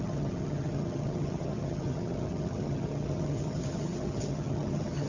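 Steady low rumble of an electric suburban passenger train heard from inside the carriage, with a few brief high-pitched hisses about four and five seconds in.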